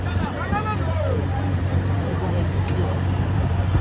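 Onlookers exclaiming "Oh!" and chattering, the calls strongest in the first second or so, over the steady low drone of a vehicle engine running.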